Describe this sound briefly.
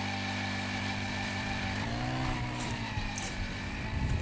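Jiffy ice auger's small gas engine running under load as it drills through pond ice.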